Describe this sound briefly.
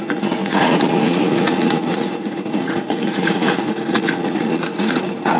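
Soft scraping and small scattered clicks as the tip of a vegetable peeler digs out the inside of a raw pointed gourd (parwal), over a steady background hum.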